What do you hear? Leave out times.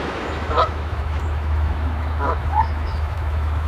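Canada geese honking.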